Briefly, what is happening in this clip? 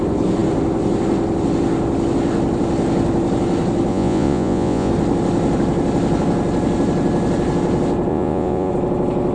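LG AiDD Steam direct-drive washing machine in its final spin, the drum spinning at speed: a steady motor whine over a drum rumble, its pitch creeping slightly upward.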